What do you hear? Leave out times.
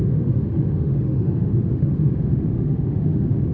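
Steady cabin noise inside a Boeing 787-8 airliner in cruise: a constant low rumble of engines and airflow.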